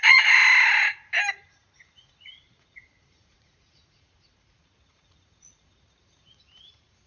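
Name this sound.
rooster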